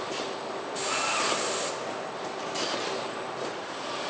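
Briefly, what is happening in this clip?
Car body-shop assembly line.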